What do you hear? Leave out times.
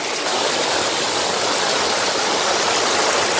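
Shallow rocky creek rushing over stones.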